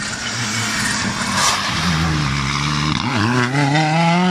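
Rally car engine: the revs dip about three seconds in, then it accelerates hard with the pitch climbing, and near the end it shifts up with a short crack and the pitch drops.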